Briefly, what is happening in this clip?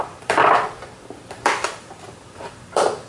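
Plastic clicks and knocks of a Lexus GS300 headlight lens being test-fitted onto its housing by hand.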